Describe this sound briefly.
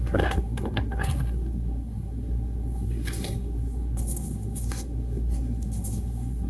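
Scattered light clicks and taps of handling as an oiler is worked around the open top of a Kenmore sewing machine, over a steady low hum.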